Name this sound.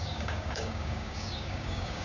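tools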